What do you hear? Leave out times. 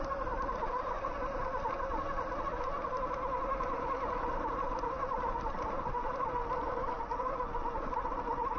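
Electric bike motor whining steadily under load on an uphill climb, its pitch wavering slightly, over a low rumble from the tyres and ride.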